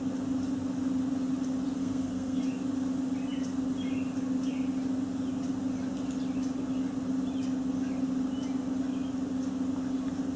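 Ambient room sound: a steady low hum, with faint, scattered bird chirps throughout.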